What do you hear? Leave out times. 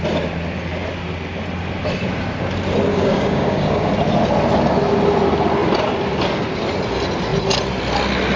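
Electric tram running: a steady hum and rumble from the motors and wheels on the rails, with a few sharp clicks and knocks from the track.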